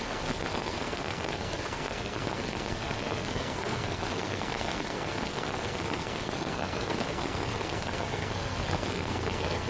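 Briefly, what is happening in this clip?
Steady rain falling on wet pavement, an even hiss of many drops that does not let up.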